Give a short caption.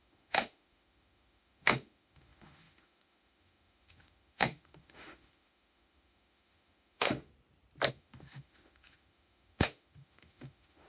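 Thick, glossy slime being stretched, folded and pressed by hand in a glass bowl, giving off sharp pops as trapped air bursts.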